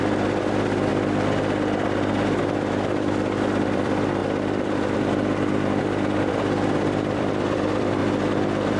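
Motorboat engine running steadily under way, a constant even drone, with the rush of water and wind over the hull.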